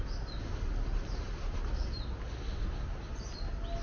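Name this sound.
bird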